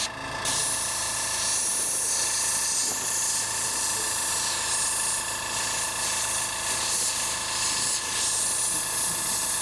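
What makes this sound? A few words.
airbrush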